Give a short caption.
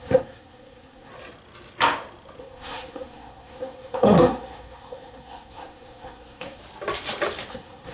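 Plastic parts and small hardware of a kids' ride-on toy car clattering and knocking as it is assembled, with a wheel being fitted onto its axle. Scattered clicks and rattles.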